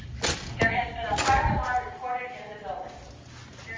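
Wheelock speaker strobe playing the fire alarm's recorded female voice evacuation message. It is cut across by two sharp clacks about a second apart, near the start, which fit a door's panic bar and latch.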